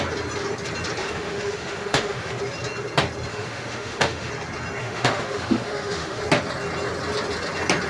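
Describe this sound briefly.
Asphalt drum mix plant machinery running: conveyor belts, electric motors and the vibrating screen make a steady mechanical drone with a hum.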